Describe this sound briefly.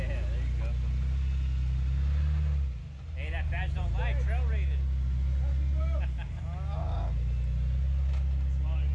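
Jeep Wrangler engine running at low revs while crawling over boulders.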